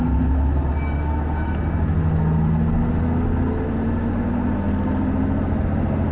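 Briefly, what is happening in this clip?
Diesel railcar heard from inside the carriage, its engine note rising as the train pulls away and gathers speed.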